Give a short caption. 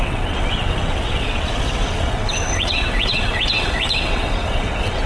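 Low steady rumble of a diesel locomotive idling.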